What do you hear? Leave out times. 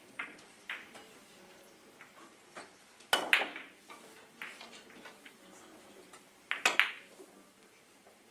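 Carom billiard balls and cue clicking during three-cushion play: scattered sharp clicks.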